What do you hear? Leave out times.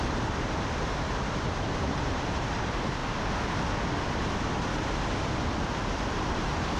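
A car driving along a road: steady tyre and engine noise, with no sudden events.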